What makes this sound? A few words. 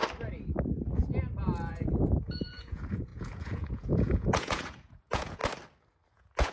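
pistol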